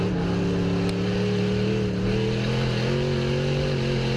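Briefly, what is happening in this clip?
IMCA stock car's V8 engine at racing speed, heard from inside the cockpit: held at high revs down the straights.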